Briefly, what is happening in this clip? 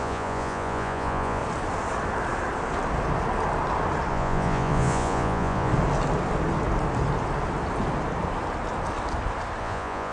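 Steady outdoor background noise of wind and distant traffic, with a few faint short hisses from a spray-paint can.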